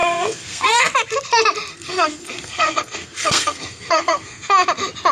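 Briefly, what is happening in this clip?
A young child's voice babbling and laughing in many short, high-pitched bursts.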